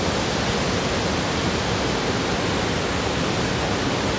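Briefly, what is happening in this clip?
Whitewater river rapids rushing, a steady even wash of water noise.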